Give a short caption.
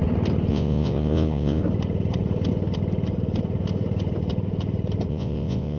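Walk-behind rice transplanter's small engine running steadily.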